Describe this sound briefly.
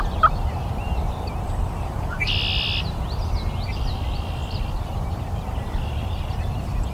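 Wild turkey yelping.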